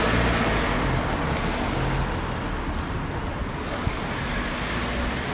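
Road traffic: a van's engine running close by, then pulling away and driving off, over a steady low traffic rumble.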